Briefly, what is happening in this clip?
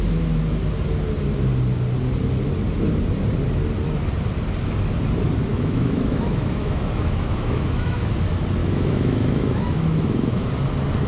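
City street traffic heard from a moving bicycle: jeepney, car and motorcycle engines running close alongside, over a steady low rumble.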